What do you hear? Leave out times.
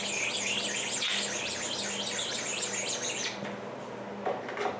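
A hand stone rubbed back and forth across the cast-iron work table of an Atlas 7B metal shaper, dressing the table top.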